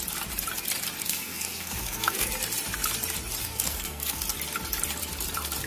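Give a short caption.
Water from a small cement tabletop fountain trickling and splashing steadily as thin streams fall from its spouts into the bowls below, with many small droplet splashes.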